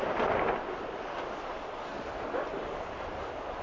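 Wind rushing over the microphone and water along the hulls of a Tornado racing catamaran sailing downwind, with one brief louder rush about half a second in.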